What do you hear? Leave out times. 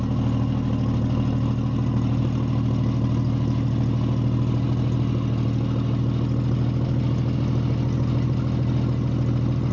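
1954 Chevrolet pickup's inline-six engine idling steadily, with the hood open.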